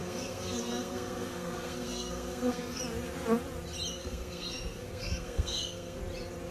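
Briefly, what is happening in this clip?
Honeybees buzzing steadily, their wingbeats making a hum of several held tones, with a low rumble coming and going underneath.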